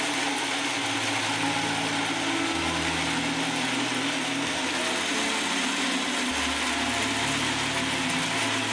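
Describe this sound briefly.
Electric countertop blender running steadily, its motor whirring as it purees cooked rice porridge with vegetables into smooth baby food.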